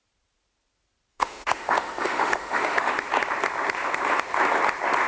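Audience applauding. A brief silence, then the clapping starts abruptly about one and a half seconds in and keeps going.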